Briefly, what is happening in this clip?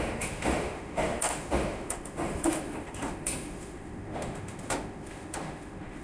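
Scattered light clicks and knocks of a framed window mosquito screen being handled and fitted into the window frame.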